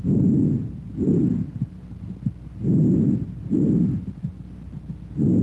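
Bronchovesicular breath sounds heard over the chest: three breaths, each an inspiratory and an expiratory whoosh of about equal length with a short gap between them, at an intermediate pitch.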